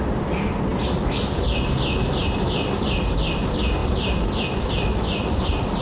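A bird calling from the garden, repeating a short, high, falling note about four times a second. The run begins about half a second in, grows fuller over the first second, and goes on past the end, over faint low room noise.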